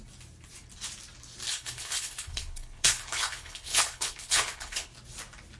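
A trading-card pack wrapper being torn open by hand, crinkling and tearing in irregular crackles. The loudest rip comes about two and a half seconds in.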